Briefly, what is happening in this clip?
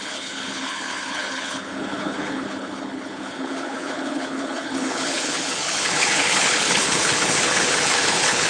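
Bandsaw running as small ash pieces are cut.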